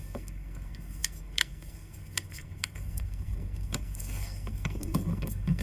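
Scattered light clicks and taps as a new diesel fuel filter and its locking ring are handled and fitted onto the filter head, over a faint steady low hum.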